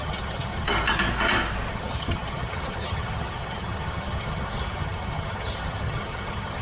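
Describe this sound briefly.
Shami kababs shallow-frying in oil in a frying pan over a medium flame.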